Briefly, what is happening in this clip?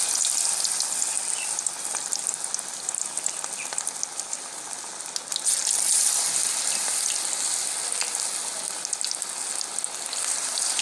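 Onion pakoras in gram-flour batter dropped into hot oil in a kadhai.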